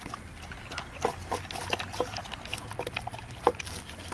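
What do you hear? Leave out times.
A dog eating food from a white plastic bowl: steady crunching and chewing.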